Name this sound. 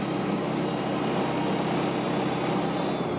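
sawmill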